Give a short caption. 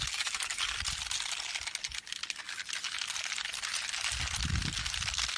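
Rods of ice that froze inside a garden hose being pushed out by the water, clinking and crackling against each other as they spill and pile up on dry grass.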